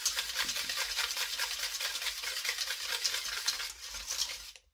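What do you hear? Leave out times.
Wire balloon whisk beating eggs and sugar in a stainless steel bowl.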